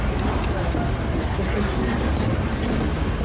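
Hoofbeats of a horse cantering on a dirt arena, under a steady murmur of spectators' voices.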